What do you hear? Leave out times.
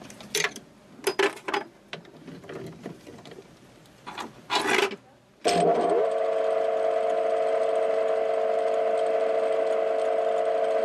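A few sharp metallic clicks and knocks as screws are tightened with a screwdriver.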